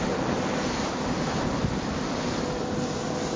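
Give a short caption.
Boat under way at sea: a steady rush of wind and water with the even hum of the boat's engine.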